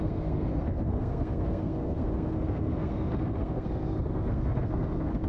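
Motorboat engine running steadily while underway, with wind buffeting the microphone.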